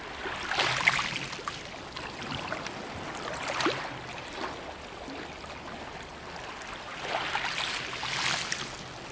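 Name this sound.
ocean waves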